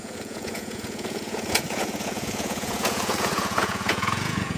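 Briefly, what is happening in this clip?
A motorcycle's engine passing by.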